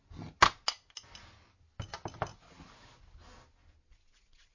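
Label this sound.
dish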